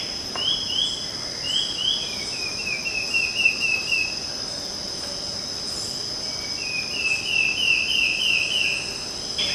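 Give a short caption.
Tropical forest ambience: insects keep up a steady high ringing while birds call.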